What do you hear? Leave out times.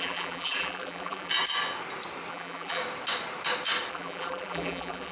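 Rifle scope and its metal rail mount being handled on a table: irregular clicks, knocks and short scrapes of metal parts.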